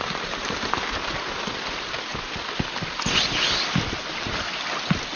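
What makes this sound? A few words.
rain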